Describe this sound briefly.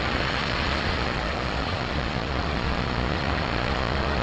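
RS-25 liquid hydrogen/liquid oxygen rocket engine in a sustained hot-fire on a test stand, running continuously as a steady, wide rushing noise.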